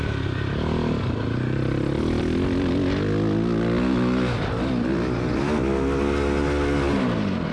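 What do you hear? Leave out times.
Cannondale quad's single-cylinder four-stroke engine being ridden hard on a dirt track, its revs climbing and dropping again and again as the throttle opens and closes.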